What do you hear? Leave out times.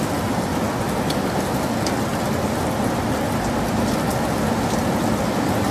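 Steady rainfall: an even hiss with fine scattered drop ticks, unchanging throughout.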